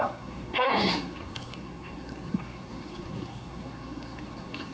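A woman's voice making excited wordless sounds of delight: four quick high-pitched yelps in a row, then a longer squeal that bends in pitch about half a second in.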